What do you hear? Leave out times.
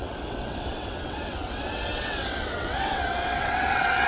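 FPV quadcopter's motors and propellers whining.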